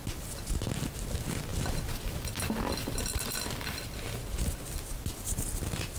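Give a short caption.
Reformed gym chalk crumbled and crushed by hand into loose chalk powder: an irregular run of dry crunches and crackles.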